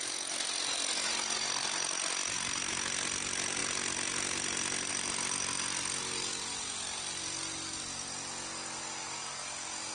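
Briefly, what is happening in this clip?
A power tool running continuously with a steady high whine.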